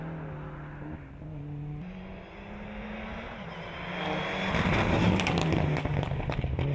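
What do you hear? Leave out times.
Mitsubishi Lancer Evolution rally car's turbocharged four-cylinder engine at full throttle on a hill-climb run, heard over several cuts.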